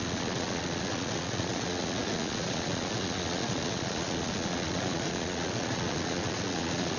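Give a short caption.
Loud, steady rushing of a fast whitewater mountain river tumbling over boulders.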